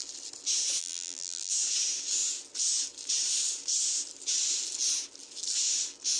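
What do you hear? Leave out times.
Ten-lined June beetles hissing: short breathy "ffft" bursts made by rubbing against their wing covers, the alarm sound of a disturbed beetle.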